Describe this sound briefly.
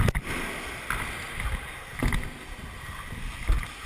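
Stunt scooter wheels rolling over wooden skatepark ramps with a steady rumble, broken by several sharp knocks of the scooter on the ramps.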